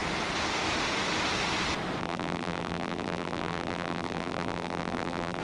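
Steady rush of a mountain stream's water spilling over rocks in a small cascade. About one and a half seconds in it drops a little and turns duller as the scene changes.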